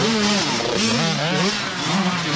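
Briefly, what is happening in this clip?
Several small youth dirt bikes revving along a dirt trail, their engine notes climbing and falling as the riders work the throttle and shift.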